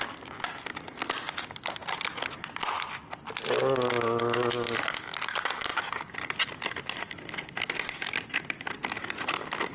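Crinkling and crackling of a clear plastic bag being handled to get a DPD reagent bottle out, a steady run of small sharp clicks. About three and a half seconds in, a voice hums or groans for about a second.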